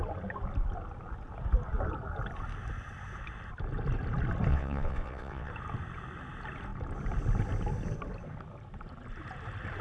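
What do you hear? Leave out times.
Scuba breathing through a demand regulator heard underwater.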